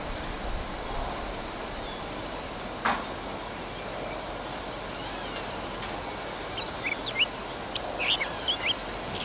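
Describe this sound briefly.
Birds chirping.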